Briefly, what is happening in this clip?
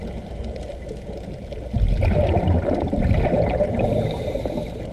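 Underwater sound heard through a camera's waterproof housing.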